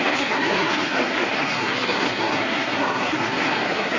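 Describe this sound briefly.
Double-stack intermodal container train rolling past: a steady rumble and clatter of steel wheels on the rails, with faint wavering squeals from the wheels.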